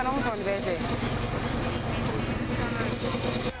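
Busy market ambience: voices of people talking and calling in the crowd over a steady hum of vehicle traffic. It cuts off sharply near the end.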